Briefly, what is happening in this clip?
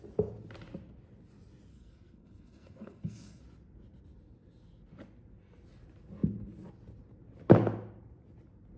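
A large rigid cardboard box handled on a wooden table: several separate knocks and soft scrapes as it is gripped, lifted and turned.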